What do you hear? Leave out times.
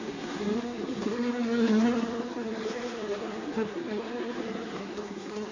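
Many bees buzzing together as a swarm.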